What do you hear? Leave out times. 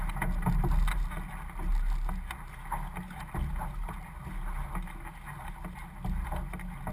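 Water rushing and splashing along the hull of a six-person outrigger canoe under way, with paddle blades dipping and pulling in irregular splashes. There is a steady low rumble from water and wind on the close-mounted camera's microphone.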